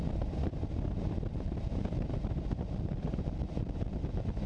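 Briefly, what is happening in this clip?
Military transport aircraft's engines and slipstream heard from the open cargo ramp in flight.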